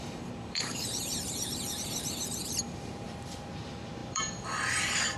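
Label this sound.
sharpening stone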